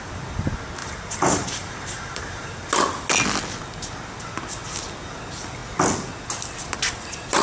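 Tennis balls bouncing on a hard court and struck by a racket: a handful of sharp pops, the loudest pair close together about three seconds in, and a final racket hit near the end.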